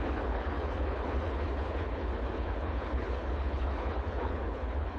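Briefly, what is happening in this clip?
Freight cars of a mixed manifest train rolling past.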